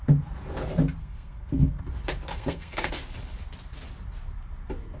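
Handling noise from a shrink-wrapped cardboard card box being picked up and turned over on a table: a string of irregular light knocks and rustles.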